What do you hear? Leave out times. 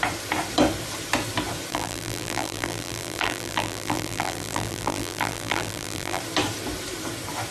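Wooden spoon stirring chopped onion in a frying pan, with irregular light knocks and scrapes of the spoon against the pan over a steady low sizzle of the onion frying in oil.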